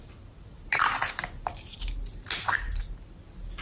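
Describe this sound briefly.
Dry sequins and glitter rattling in small plastic cups and pattering onto slime as they are shaken out, with the cups clicking and knocking now and then, in scattered bursts of crackling.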